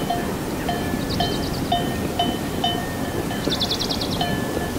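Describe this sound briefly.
Sheep bells clinking lightly and irregularly as the flock grazes, the same few ringing notes repeating over and over.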